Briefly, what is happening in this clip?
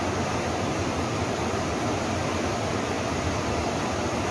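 Steady rain falling: an even, unbroken hiss, with no single drops or thunder standing out.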